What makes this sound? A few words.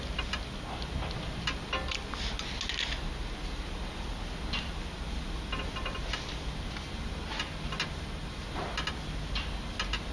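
plastic bag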